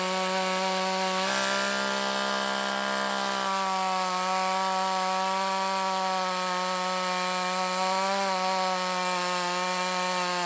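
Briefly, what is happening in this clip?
Two-stroke chainsaw running at high speed, cutting through a felled red oak log.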